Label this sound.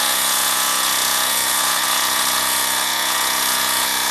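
impact driver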